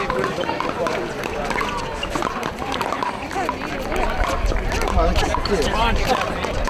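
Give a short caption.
Voices and chatter on an outdoor pickleball court, with scattered sharp pops of paddles striking balls from play on neighbouring courts.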